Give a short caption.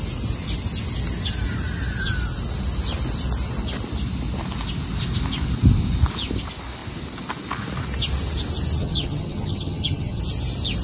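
Steady high-pitched chorus of insects.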